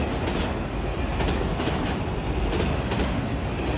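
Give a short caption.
Freight train of autorack cars rolling past close by: a steady, loud rumble of steel wheels on the rails, with repeated clacking as the wheels pass over rail joints.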